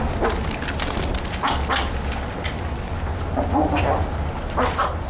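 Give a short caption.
Piglets giving short squeals and grunts, a string of brief separate calls scattered through.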